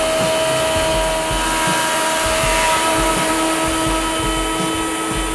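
Thickness planer running as a laminated wooden hull frame is fed through it, with its dust extractor drawing on it: a steady machine whine made of several tones, over low knocks.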